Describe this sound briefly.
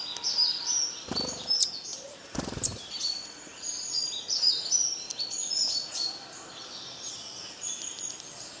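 Small songbirds singing in bursts of high, quick twittering phrases.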